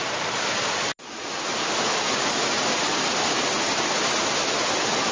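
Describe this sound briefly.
Steady rush of water from a rocky forest stream and small waterfall.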